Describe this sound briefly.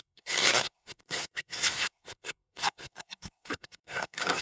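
A metal vaccine gun being pried and slid out of its stiff clear plastic packaging tray: a run of short, irregular scratches and rustles of plastic with brief gaps between them.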